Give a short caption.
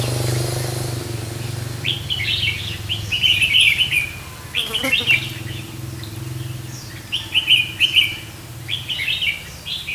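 Red-whiskered bulbuls singing.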